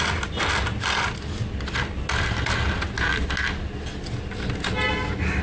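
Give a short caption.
Clicks and taps of a diecast metal model SUV being picked up and turned in the hands, its body and plastic parts knocking lightly.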